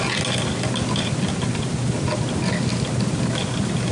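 Statue chain links clicking and ticking softly as the chain is worked and pulled through the figure's hand, which is already crowded with chain.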